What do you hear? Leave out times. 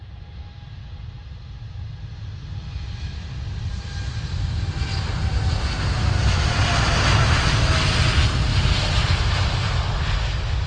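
Jet airliner passing close by.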